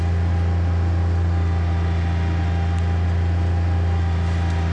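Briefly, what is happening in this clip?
John Deere 2320 compact tractor's three-cylinder diesel engine running at steady high revs while it pulls a tree over on a strap.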